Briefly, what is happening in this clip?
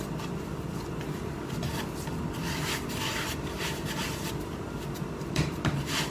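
Hands kneading a ball of dough on a floured wooden board: soft rubbing and squeezing.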